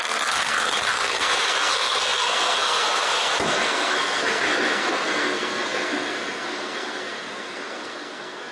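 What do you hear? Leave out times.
Plastic bag crumpled and rustled right at a microphone and sent through a multi-tap delay, so each crackle repeats.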